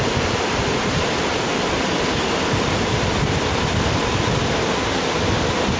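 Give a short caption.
Steady rushing water, like a stream or waterfall, an even hiss with no let-up.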